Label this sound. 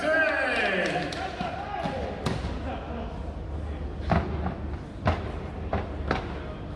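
announcer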